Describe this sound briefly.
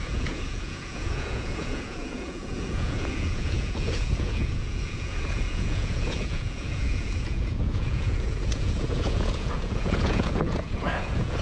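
Wind buffeting the camera microphone over the rumble of a Nukeproof Mega enduro mountain bike's tyres rolling along a grassy dirt track.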